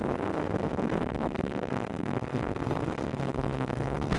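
F450 quadcopter's electric motors and propellers running steadily in flight: a dense buzz over a faint low hum, with a short click about four seconds in.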